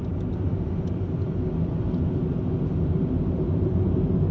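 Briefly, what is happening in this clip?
Car interior driving noise.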